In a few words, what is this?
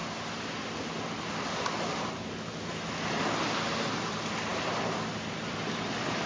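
waves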